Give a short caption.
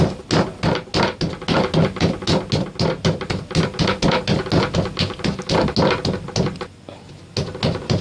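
Hands punching down and kneading risen yeast dough for steamed buns: a few scattered soft knocks.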